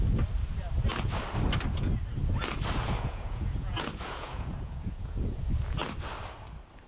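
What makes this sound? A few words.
gunshot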